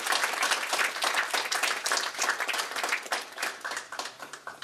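Audience applauding, dense clapping that thins out and fades away in the last second.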